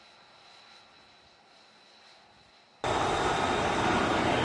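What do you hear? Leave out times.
F-35B jet engine heard faintly as a steady whine with thin high tones.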